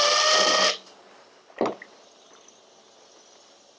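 Cordless drill/driver running as it backs a screw out of the battery pack's sheet-metal case, stopping about a second in. A single short click follows a little under a second later.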